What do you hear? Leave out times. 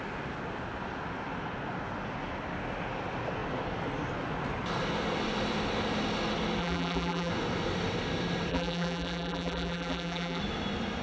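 Jet engine noise from a Boeing 767-400ER climbing away after take-off.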